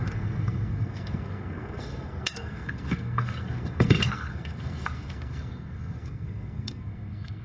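Small hard objects clicking and clinking as things are handled around a car's centre console and cupholders, over a steady low hum. The sharpest clicks come about two and a half seconds in and again about a second and a half later.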